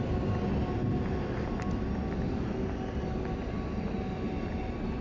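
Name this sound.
metro train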